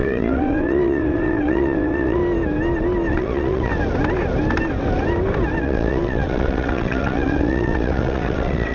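V8 off-road race buggy's engine from onboard, revs climbing about half a second in and then rising and falling as the throttle is worked across the sand.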